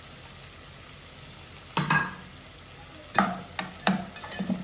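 Chopped onions sizzling in hot oil in a stainless steel pot, frying until soft, with a spatula stirring and scraping them: one stroke about two seconds in, then a run of quicker strokes near the end.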